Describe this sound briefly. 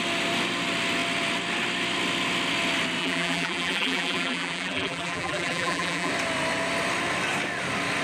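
JCB backhoe loader's diesel engine running hard while it digs and loads soil, with a steady whine that wavers in pitch.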